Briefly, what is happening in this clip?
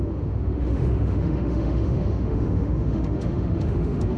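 Steady low rumble of a car driving, heard from inside the cabin.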